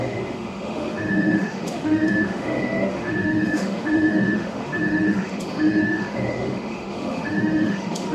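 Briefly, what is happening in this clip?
Automatic wire stripping machine running through its cycle.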